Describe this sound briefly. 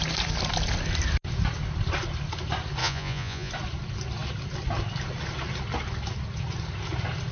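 Clothes hand-washed in a plastic basin of soapy water: water trickling and splashing, with the wet rubbing and squeezing of fabric.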